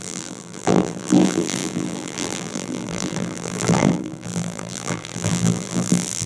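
Cardboard appliance box being handled and set down on a table: a few sharp knocks, two close together about a second in and another around four seconds, with light rustling in between.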